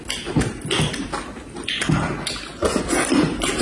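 Close-up eating sounds: wet chewing and lip smacks with light chopstick taps, then a louder slurp of wide noodles near the end.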